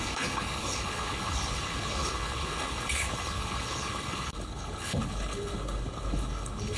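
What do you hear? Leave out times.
Food sizzling in a covered pot on a wok.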